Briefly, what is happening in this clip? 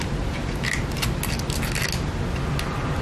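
Light handling noises from a small piece of leather being worked by hand: a few faint rustles and clicks.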